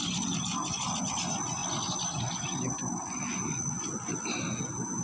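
Outdoor ambience: a steady, high-pitched insect drone, such as a cricket, over a low background rumble.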